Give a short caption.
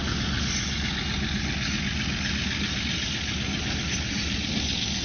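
Steady engine noise of a motorcycle idling while a diesel-hauled passenger train runs past.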